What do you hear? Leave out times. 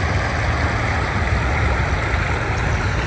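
Shallow river water babbling over stones at the bank, a steady rushing hiss.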